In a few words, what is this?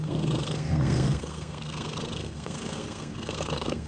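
cat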